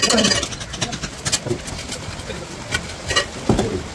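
Bricks and a mason's trowel knocking as bricks are laid and bedded into cement mortar: a few sharp knocks, the loudest just after the start and two close together about three and a half seconds in.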